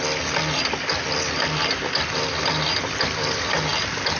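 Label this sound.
water pump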